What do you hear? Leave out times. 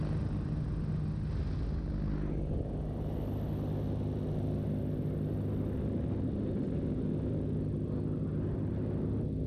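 Paramotor engine and propeller running steadily at cruise power, holding an even pitch, with rushing wind noise rising and falling over it.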